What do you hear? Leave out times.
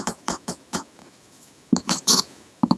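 Long acrylic fingernails tapping on a glossy printed cover, close to the microphones, in quick clusters of taps.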